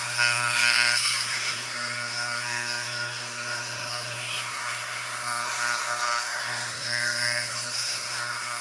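Vintage Wahl Taper Giant electric hair clipper switched on and running with a steady, even buzz. The low hum dips briefly twice in the second half. It is running well.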